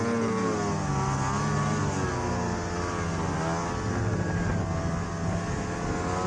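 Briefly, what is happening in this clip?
Ski-Doo snowmobile engine revving up and down as the sled powers through deep snow, its pitch rising and falling again and again.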